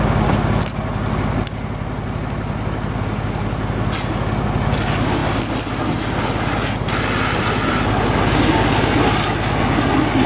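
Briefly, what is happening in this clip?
Fire engine's diesel running steadily at the pump, a low drone, under a constant rushing hiss of water streams and scattered cracks and pops from the fully involved wood-frame house burning.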